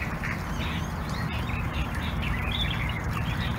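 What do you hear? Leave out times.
Birds chirping, with many short calls coming thick and fast, over a steady low hum.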